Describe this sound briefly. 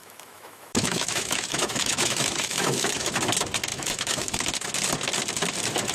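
A faint, steady hiss.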